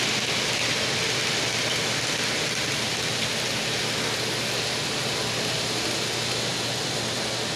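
Model freight cars' metal wheels rolling over the track: a steady rattling hiss with a few faint clicks. It eases off slightly as the end of the train passes.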